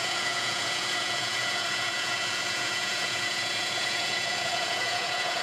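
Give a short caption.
Bandsaw running with its blade cutting through plywood and hardwood boards fed by hand: a steady motor hum under the noise of the cut.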